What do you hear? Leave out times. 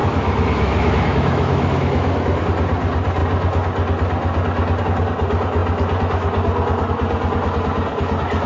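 Yamaha Scorpio's single-cylinder four-stroke engine idling steadily.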